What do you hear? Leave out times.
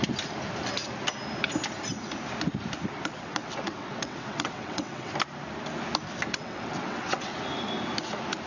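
Long knife chopping and shaving the fibrous husk of a young coconut against a wooden cutting board.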